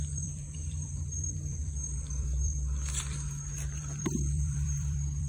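A faint, steady insect drone, one high shrill tone, over a low rumble, with a couple of faint clicks about three and four seconds in.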